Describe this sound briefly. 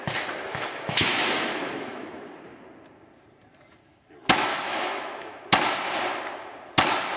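Semi-automatic pistol firing about seven shots in an uneven string.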